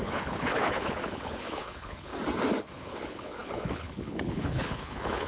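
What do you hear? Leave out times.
Wind rushing over the microphone of a moving snowboarder, mixed with the hiss and scrape of a snowboard's edges on groomed snow.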